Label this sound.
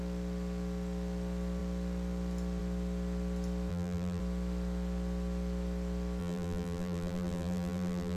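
mains hum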